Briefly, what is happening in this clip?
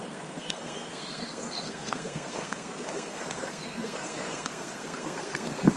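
Shallow stream water rippling steadily over a riffle, with a few short, faint bird chirps.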